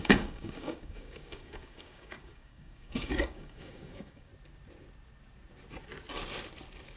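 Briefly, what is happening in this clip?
Cardboard shipping box being opened: packing tape tearing and the cardboard flaps being pulled back and rustling, in several short, faint bursts.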